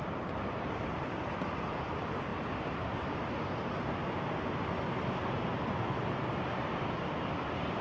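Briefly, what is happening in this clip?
Steady traffic noise from a multi-lane expressway passing beneath: a continuous blend of car engines and tyres that holds an even level throughout.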